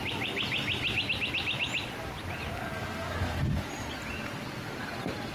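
A bird calling a fast run of about fourteen short, sharp, downward-sliding notes lasting about two seconds. A dull low thump about three and a half seconds in, and a faint click later.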